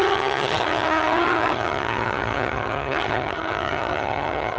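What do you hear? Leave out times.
Ferrari 599XX Evo's naturally aspirated V12 running hard. Its note rises and falls over and over as it is revved through the gears, with several sharp cracks along the way.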